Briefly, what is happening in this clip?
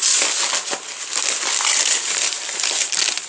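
Wrapping paper crinkling and ripping as a small dog tears open a present with its mouth and paws, in uneven rustles with louder rips now and then.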